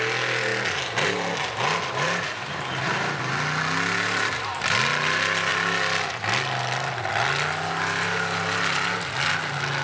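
Mud bog buggy's engine revving hard through a mud pit, its pitch climbing and dropping again and again as the throttle is worked on and off.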